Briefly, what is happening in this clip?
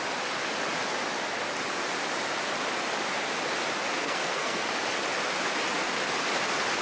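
River whitewater rapids rushing loudly around a boat running through them.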